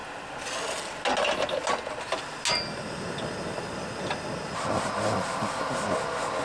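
A stainless steel pot clatters with a few knocks as it is set on a portable gas stove, followed by one sharp click from the stove's igniter. A faint steady hiss from the lit burner follows.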